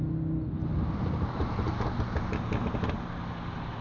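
V10 sports-car engine on the freeway: a steady cruising drone, then about a second in a rough, hard-pulling stretch of engine and exhaust noise lasting about two seconds, before settling back to a steady drone near the end.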